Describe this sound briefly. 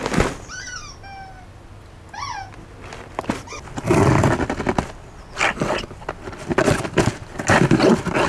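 Arctic fox rummaging in a cardboard box of shredded paper.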